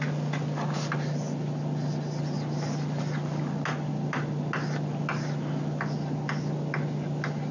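A series of about a dozen short, sharp clicks, unevenly spaced about half a second apart, starting about three and a half seconds in, over a steady low electrical hum.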